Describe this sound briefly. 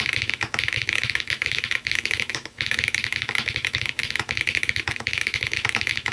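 Continuous fast typing on a custom Alice-layout mechanical keyboard built with lubed vintage Cherry MX Black switch housings on Boba U4T stems, an FR-4 plate, Poron foam and GMK doubleshot keycaps: a dense stream of keystrokes with a few brief pauses.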